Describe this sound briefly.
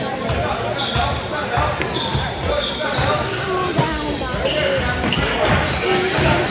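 A basketball being dribbled on a gym floor, with sneakers squeaking, under spectators' chatter in a large echoing hall.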